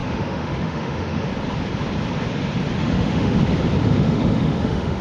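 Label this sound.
ocean waves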